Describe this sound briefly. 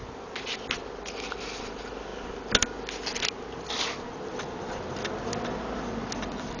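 Cloth being handled and shifted under a sewing machine's presser foot: irregular rustling with a scattering of sharp clicks over a faint steady hum, with no regular stitching rhythm.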